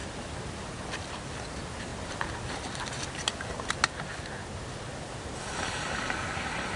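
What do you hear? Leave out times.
Campfire crackling: a few sharp pops over a steady hiss.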